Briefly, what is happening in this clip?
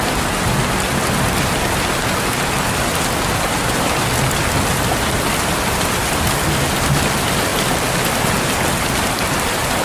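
Steady rain, an even hiss of falling drops.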